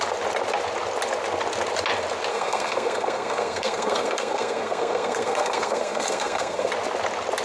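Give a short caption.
Fireplace wood fire crackling faintly.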